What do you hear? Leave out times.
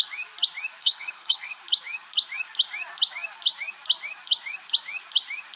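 Common tailorbird calling.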